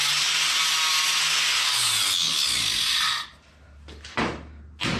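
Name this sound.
angle grinder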